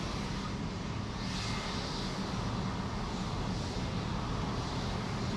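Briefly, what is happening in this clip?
Airliner engines running steadily.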